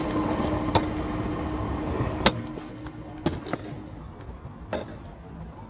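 Stunt scooter wheels rolling on stone paving, with a hum that fades out, and a few sharp clacks from the deck and wheels hitting the ground; the loudest is about two seconds in.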